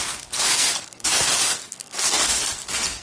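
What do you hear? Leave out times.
Thin white tissue wrapping paper being handled and pulled apart by hand, rustling and crinkling in quick, uneven rushes as it is cleared away from a new leather tote.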